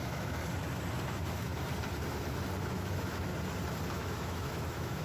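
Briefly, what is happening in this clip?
Yanmar HS2000 sugarcane harvester's 187 hp engine running steadily while it cuts cane and loads it into a truck, mixed with the diesel of the cane truck driving alongside.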